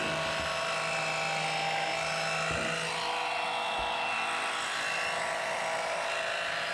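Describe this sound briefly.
Small electric oil extractor pump running steadily with a whine, sucking engine oil up through its tube from the dipstick hole.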